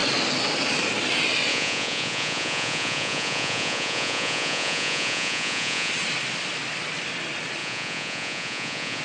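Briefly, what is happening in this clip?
Automatic car wash heard from inside the car: a steady rush of water spray and wash machinery on the car body.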